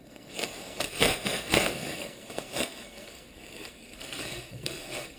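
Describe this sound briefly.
Plastic trash-can liner rustling and crinkling as it is handled.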